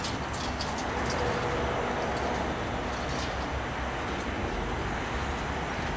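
Airbus A319's jet engines running at taxi power as the airliner taxis: a steady rumble and hiss.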